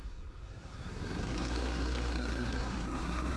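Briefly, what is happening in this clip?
Honda 125 cc Cub motorcycle's single-cylinder engine running while riding, with wind rumble on the microphone.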